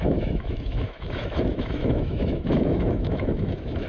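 Footsteps of a person running on dry dirt, a quick run of knocks over rumbling low noise as the camera is jostled.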